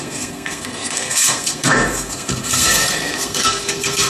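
Metal clinks and knocks of an adjustable cake ring being handled and set to size, with the sharpest knock about two seconds in.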